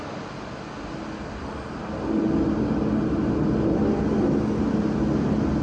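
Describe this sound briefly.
Heyligenstaedt Heynumat 35/5000 CNC turning/milling centre running: a steady mechanical hum with a low tone.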